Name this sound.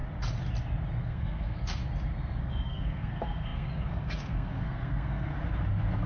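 vehicle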